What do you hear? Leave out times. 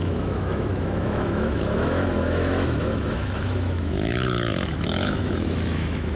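Can-Am ATV engine running hard and revving up and down through the throttle as it is ridden over a rough dirt track, with wind rushing over the onboard microphone.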